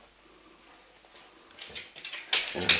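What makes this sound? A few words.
dog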